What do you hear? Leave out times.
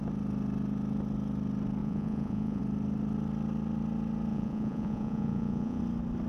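2010 Polaris Sportsman 850 XP ATV's 850 cc twin-cylinder engine running steadily and loudly, its exhaust pipe loose and falling off so it sounds close to straight-piped.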